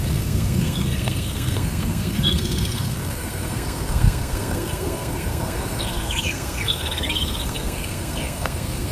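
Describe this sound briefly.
Outdoor bird calls.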